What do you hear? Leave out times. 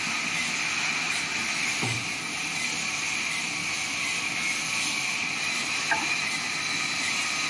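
Vertical band sawmill running steadily while wooden blocks are hand-fed through its blade: a continuous high whine and hiss with a faint regular ticking.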